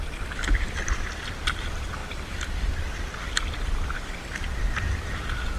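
Kayak paddle strokes: water splashing and dripping off the paddle blades in scattered small splashes and drips, with a steady low rumble of wind on the microphone.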